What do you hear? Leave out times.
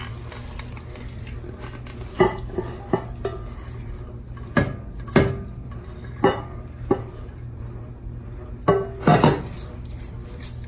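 A spatula scraping meatloaf mixture out of an enamel mixing bowl into a ceramic baking dish, with about ten sharp, scattered knocks and clinks of the spatula against the bowl and dish.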